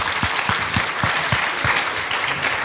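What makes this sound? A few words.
applause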